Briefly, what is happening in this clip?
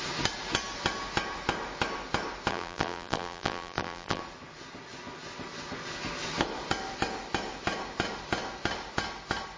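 Power hammer striking a glowing steel bar held in tongs, forging stock for a stake anvil.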